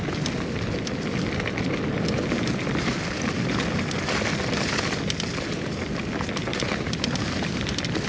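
Wind rushing over the microphone of a riding mountain biker's camera, with tyre and trail noise and scattered sharp clicks and rattles from the bike going over bumps.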